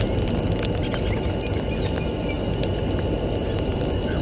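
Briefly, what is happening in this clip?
Wind rushing over an outdoor microphone, a steady low rumble, with faint distant bird chirps and a thin steady high tone above it.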